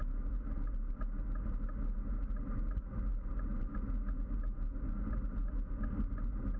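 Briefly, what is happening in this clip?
Steady rush of wind buffeting a handlebar-mounted GoPro as a road bike rides at speed, heavy in low rumble, mixed with road noise from the tyres on asphalt.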